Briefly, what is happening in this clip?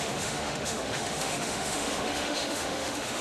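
EMD GP9 diesel locomotive leading a freight train past at close range.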